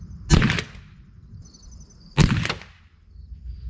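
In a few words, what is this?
rifle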